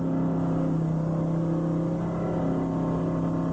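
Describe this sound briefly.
Fishing trawler's engine running steadily, a constant drone.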